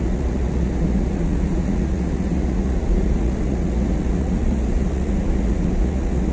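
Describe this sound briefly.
Steady low drone of a car ferry under way, with wind buffeting the microphone.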